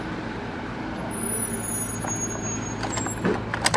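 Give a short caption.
Steady low mechanical hum at a car wash pay terminal.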